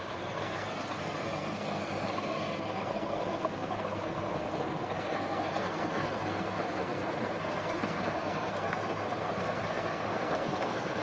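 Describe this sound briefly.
Sonalika DI 750 tractor's diesel engine running steadily under load while its PTO-driven rotavator tills dry soil.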